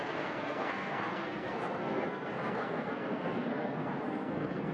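Steady rushing jet noise from five Canadian Forces Snowbirds CT-114 Tutor jets flying overhead in formation.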